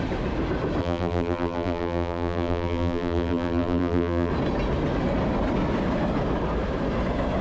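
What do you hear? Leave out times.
Two manifest freight trains rolling past each other at close range, with tank cars, boxcars and open-top cars going by. Their steel wheels on the rails make a steady, loud rumble and clatter.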